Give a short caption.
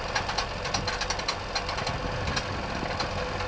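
Tractor engine running steadily while a small tractor-mounted cable plough cuts through a roadside verge laying fibre duct, with a fast mechanical clatter.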